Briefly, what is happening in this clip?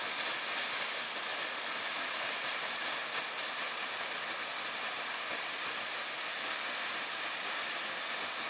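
Steady, even rushing of a tall waterfall plunging down a cliff into a pool.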